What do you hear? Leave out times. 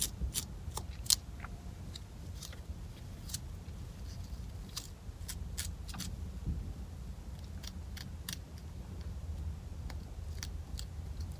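Fine-tooth plastic comb scraping dandruff flakes off the scalp along the parts between braids.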